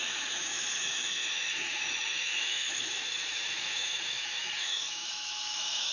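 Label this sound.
air blower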